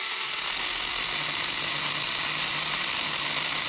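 Seesii 21-volt cordless mini chainsaw running at full speed, its chain cutting through a branch about three inches thick, a loud, steady sound throughout.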